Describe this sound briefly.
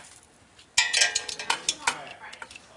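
Hand ratchet clicking in short strokes and the wrench clinking on metal, tightening the bolts of a freshly fitted stainless exhaust.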